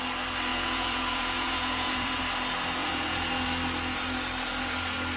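Handheld machine polisher with a foam pad running steadily on the painted panel of a car, an even motor hum and whine with no change in speed. It is buffing the paint until the film of water and polish is gone.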